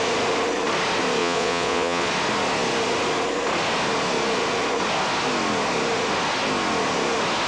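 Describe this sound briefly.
Drag-sprint motorcycle engine revved hard and repeatedly, the pitch swinging up and down without a break.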